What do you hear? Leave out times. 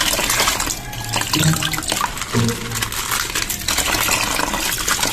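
Water pouring and splashing out of a cut-open plastic bag into a basin of water, with the wet plastic bag rustling as it is squeezed and emptied.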